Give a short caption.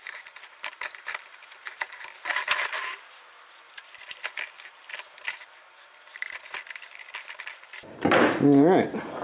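Light metallic clicks and clinks of needle-nose pliers and small steel nuts against a swivel stool's metal seat plate and bolts as the nuts are held and started by hand.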